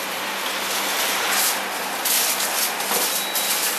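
Aluminium foil crinkling and rustling as a burrito is folded and wrapped by hand, in irregular bursts that are busiest in the second half, over a steady low hum.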